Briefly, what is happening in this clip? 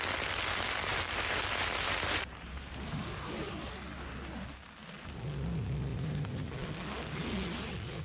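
Heavy rain falling on a tent's fly, heard from inside the tent as a loud, even hiss.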